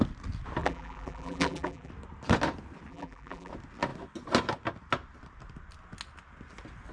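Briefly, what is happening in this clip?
Irregular hard knocks and clicks of an inflatable boat's floorboard panels and cross-rail being pushed and tapped into their fittings during assembly, a stiff fit on the new boat.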